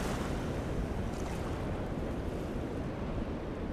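Sea water washing onto the shore in a steady rush of small waves, with wind rumbling on the microphone; a louder wash comes right at the start.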